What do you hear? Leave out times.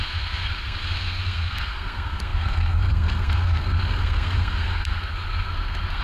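Wind rushing over a GoPro HERO4's microphone during paragliding flight.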